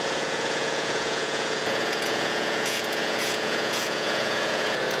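A motor running steadily at an even pitch, with a few sharp clicks or knocks over it.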